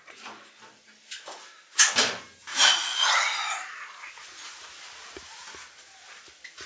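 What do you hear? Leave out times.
Interior door being handled and opened by its lever handle.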